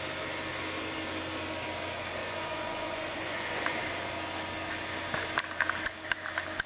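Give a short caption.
Steady hum and hiss of a running computer's fans.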